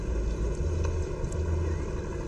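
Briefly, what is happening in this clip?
A low, uneven rumble over faint steady outdoor background noise, with a few faint ticks.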